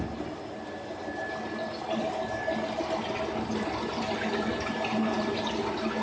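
Quench water spraying steadily onto a small shaft in the inductor coil of a CNC induction hardening machine during its hardening cycle, with a few faint steady tones in the background.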